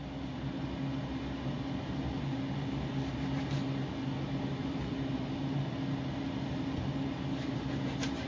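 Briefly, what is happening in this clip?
Steady mechanical hum of a running kitchen appliance motor.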